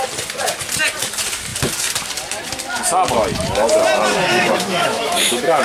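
Men's voices shouting "O! O! O!" and "Brawo!" in cheering encouragement at a football match, starting about three seconds in. Before that it is quieter, with a couple of sharp knocks.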